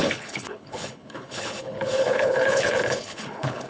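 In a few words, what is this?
liquid spray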